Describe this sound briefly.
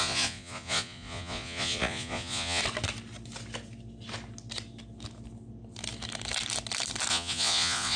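Foil wrapper of a Pokémon trading-card booster pack being torn open and crinkled by hand.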